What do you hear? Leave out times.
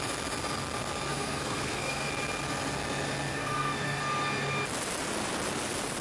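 Mil Mi-26 twin-turboshaft heavy helicopter in flight, heard from inside the cabin: loud steady turbine and gearbox whine over rotor and airflow noise.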